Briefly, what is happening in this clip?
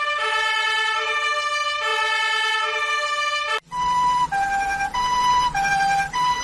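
A string of emergency-vehicle siren variations, one cut straight to the next.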